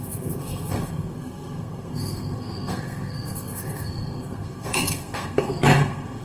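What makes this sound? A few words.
cooking pan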